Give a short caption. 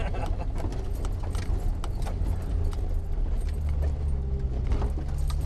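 Jeep engine running steadily at low revs under a constant run of clinking rattles as the vehicle jolts along a rough dirt trail.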